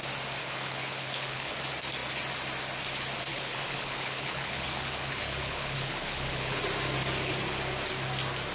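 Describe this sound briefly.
Steady rain falling: a dense, even patter with scattered sharper drop ticks.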